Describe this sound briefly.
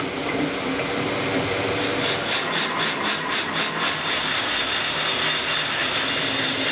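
Machine-shop sounds of a metal lathe running as steel bar stock is turned and threaded.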